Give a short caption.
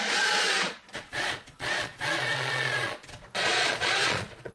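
Cordless drill driver driving screws into plywood to fix concealed-hinge mounting plates to a cabinet wall. The motor whines in a series of runs.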